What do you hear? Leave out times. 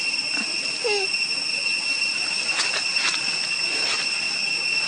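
Insects droning steadily in two high-pitched tones.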